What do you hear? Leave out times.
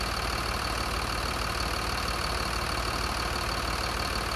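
Mercedes-Benz MBE906 inline-six turbodiesel idling steadily, with a constant high whine over the engine drone.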